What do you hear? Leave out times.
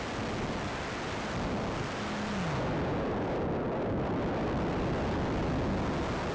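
Airflow rushing over the onboard camera's microphone on an electric Wot 4 RC plane in flight, a loud steady rush.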